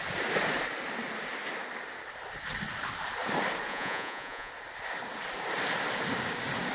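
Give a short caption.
Bow wave of a classic sailing yacht under sail, water rushing and splashing along the hull, with wind buffeting the microphone.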